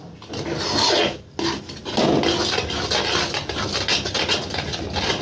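Spatula scraping and knocking around a metal kadhai as a thick, thickening milk-powder peda mixture is stirred: irregular strokes, with a sharper scrape about two seconds in.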